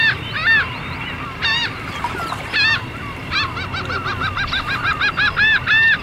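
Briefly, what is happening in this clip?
A large flock of birds calling non-stop.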